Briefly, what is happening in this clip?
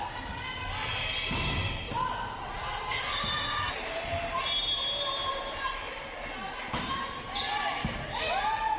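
Indoor volleyball play: sharp thuds of the ball being passed, set and hit, with players shouting and calling to each other, all echoing around the gymnasium.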